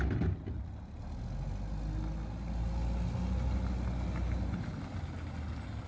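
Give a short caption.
Mack LE garbage truck with a McNeilus rear loader running while its cart tipper and packer work at the rear, with metal clanks of a cart being dumped into the hopper.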